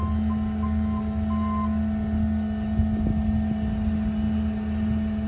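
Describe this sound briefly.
Garbage truck engines idling under a steady hydraulic whine as a mini garbage truck's tipping hopper body is lowered from dumping into a rear loader.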